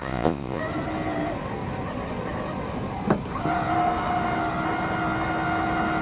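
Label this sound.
trolling motor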